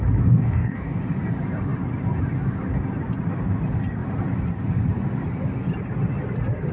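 Road noise heard inside a moving car's cabin: a steady low rumble of engine and tyres, with a couple of louder bumps about half a second and half a second in.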